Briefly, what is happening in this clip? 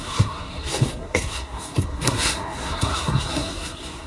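Hands kneading soft dough on a wooden board: faint, irregular pats and presses.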